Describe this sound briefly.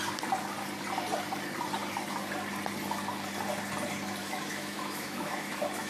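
Aquarium air bubbles streaming and popping in a continuous fine crackle, over the steady low hum of the tank's pump.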